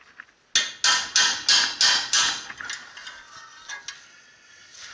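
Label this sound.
hammer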